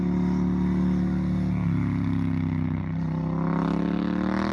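Triumph Thruxton 1200 R's parallel-twin engine, with the 270-degree firing that gives it a V-twin-like beat, running at steady revs, then rising in pitch over the last two seconds as it is revved up.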